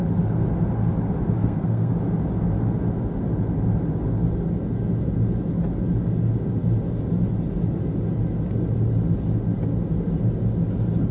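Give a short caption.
Steady drone of a Boeing 747-200's engines at taxi power, heard inside the passenger cabin. It is a low, even hum with a few held tones and no spool-up.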